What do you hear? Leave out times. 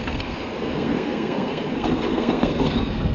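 Mountain bike rolling down a rocky sandstone trail.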